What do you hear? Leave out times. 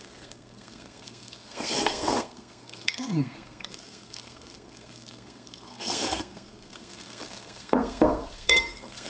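Spoon scooping thick Cajun sauce from a bowl.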